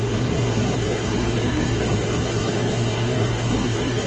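Steady low hum with an even hiss: room tone with nothing else happening.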